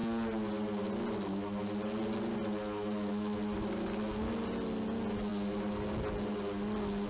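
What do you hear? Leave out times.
DJI Flame Wheel multicopter's electric motors and propellers running, heard close up from the craft itself: a steady multi-pitched hum that wavers up and down in pitch as the craft manoeuvres.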